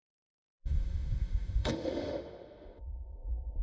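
A single shot from a Howa 1500 bolt-action rifle in .243, a sharp crack with a short rumbling tail about two seconds in. Low wind rumble on the microphone runs under it.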